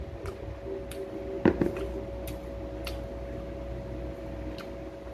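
Chewing on dried red dates (jujubes): soft wet mouth sounds with many small sharp clicks, and a dull knock about one and a half seconds in, over a faint steady hum.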